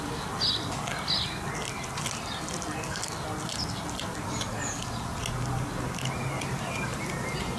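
A cat chewing a freshly caught small bird: faint, irregular sharp clicks and crunches of teeth on bone and feathers, several a second apart.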